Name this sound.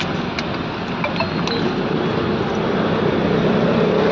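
traffic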